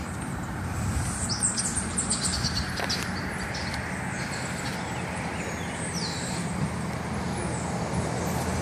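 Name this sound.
birds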